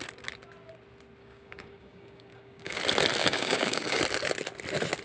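Clear plastic packaging crinkling as it is handled. It starts about two and a half seconds in, after a quiet stretch with a faint steady hum, and lasts about two seconds.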